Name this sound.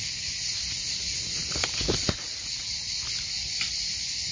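insects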